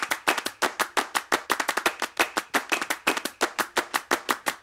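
A quick, irregular run of sharp, light clicks, about eight a second, like sparse clapping, fairly quiet throughout.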